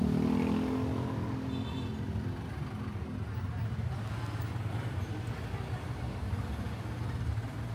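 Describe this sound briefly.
Motorised tricycle ride heard from inside the sidecar: the motor runs steadily with road noise.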